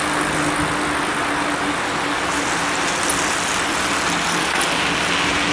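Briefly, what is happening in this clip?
Steady rushing noise of riding a bicycle on the road, wind and tyres rolling.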